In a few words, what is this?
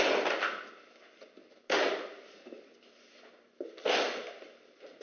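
books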